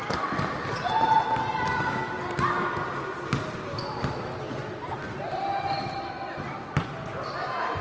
Rue Théophile Delbar, Waterloo, Belgique - Basket ball training for kids in a sporting hall.
Tech Note : Sony PCM-M10 internal microphones.
7 October 2022, 18:00